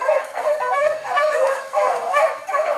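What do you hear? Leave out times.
A pack of beagles baying as they run a rabbit's track: many short cries overlapping in a continuous chorus that never breaks. This is the hounds giving tongue on the scent during the chase.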